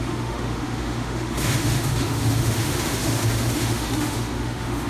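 Water pouring out of a plastic fish bag through a mesh net into a bucket: it starts about one and a half seconds in and gushes for about three seconds, over a steady low hum.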